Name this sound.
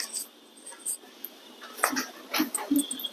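chiropractic manipulation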